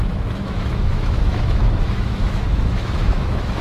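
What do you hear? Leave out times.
Boat engines running steadily, with water rushing and wind buffeting the microphone.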